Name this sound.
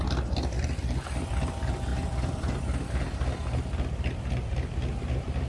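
car engine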